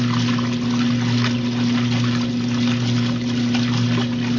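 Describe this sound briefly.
A 1962 RCA Whirlpool LJA70 washing machine with water pouring and splashing inside it over a steady low hum, unchanging throughout.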